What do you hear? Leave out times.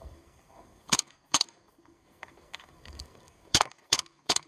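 Gas blowback MP7 airsoft submachine gun firing single shots, sharp cracks in short groups of two or three, about ten in all.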